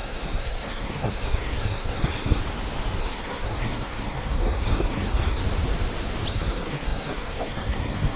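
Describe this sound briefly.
Crickets chirping continuously in a steady, high-pitched, finely pulsing trill.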